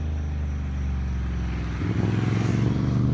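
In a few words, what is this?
motorcycle exhaust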